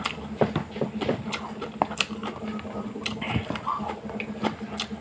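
A person chewing a mouthful of rice with the mouth close to the microphone: irregular wet clicks and lip smacks. A faint steady hum runs underneath.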